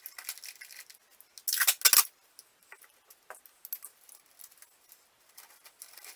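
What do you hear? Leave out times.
Thin plastic shopping bag crinkling as it is handled and pressed onto a cardboard box, with three short, loud rasps of packing tape being pulled off the roll.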